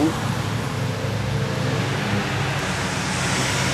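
Steady low rumble of city street traffic, without breaks or changes.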